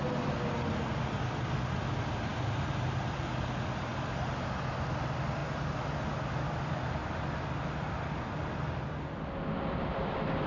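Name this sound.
traffic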